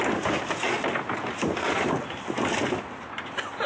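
Hard plastic knocks and clatter of a wheeled trash bin being handled. The loudest knock comes right at the start as the lid is swung open, followed by scattered smaller knocks and rattles that die down about three seconds in.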